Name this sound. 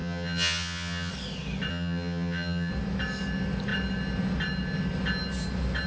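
diesel locomotive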